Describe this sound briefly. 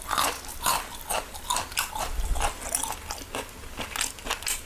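Close-miked chewing of boiled duck and kimchi: wet mouth clicks, smacks and crunching, with many short sounds close together throughout.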